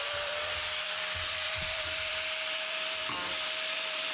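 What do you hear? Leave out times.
Power tool with a cutoff wheel spinning up with a high whine and cutting into the van's sheet-steel bulkhead with a harsh grinding hiss.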